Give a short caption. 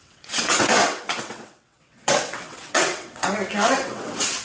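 Skateboard on a concrete garage floor: repeated sharp pops and clacks as the board is snapped up and lands, with wheel rolling between, during pop shove-it attempts. A person's voice comes in now and then.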